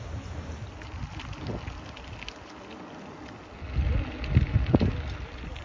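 Wind buffeting the microphone outdoors, an uneven low rumble that gusts harder for about a second and a half near the end.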